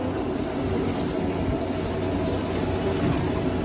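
Steady background din of a busy restaurant kitchen: a continuous rushing noise like running water or an extractor, over a low steady hum.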